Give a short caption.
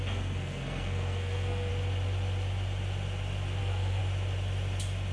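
Skid-steer loader's engine running steadily while the machine lifts and sets round hay bales onto a bale feeder.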